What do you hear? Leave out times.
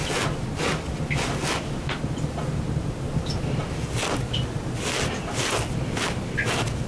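Raw wool being teased apart by hand.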